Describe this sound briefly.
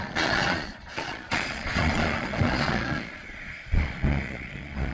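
A loaded side-dump aggregate wagon overturning as its load of aggregate tips it over.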